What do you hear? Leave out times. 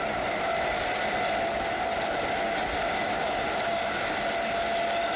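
GEC G315BZ traction motors of a Class 317 electric multiple unit whining at a steady pitch while the train runs at speed, over the noise of the wheels on the track.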